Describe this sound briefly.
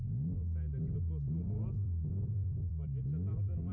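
Chevrolet Chevette's four-cylinder engine heard from inside the cabin, accelerating through the gears.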